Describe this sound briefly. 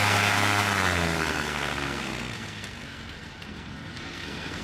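Simonini Victor 100 hp two-stroke aircraft engine of an amphibious microlight trike, running its pusher propeller while the trike taxis.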